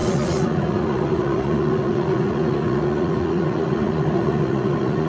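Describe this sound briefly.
Wood lathe running with a steady hum.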